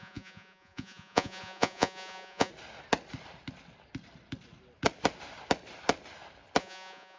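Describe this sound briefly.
Dominator "Out Cold" 500 gram consumer fireworks cake firing.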